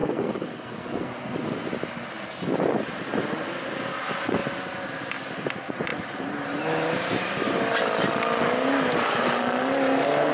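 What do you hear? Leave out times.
Diesel pickup trucks making a drag-strip run.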